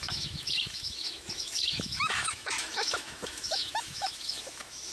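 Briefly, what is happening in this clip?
Four-week-old Siberian Husky puppies giving short, high-pitched yips and whimpers while they play.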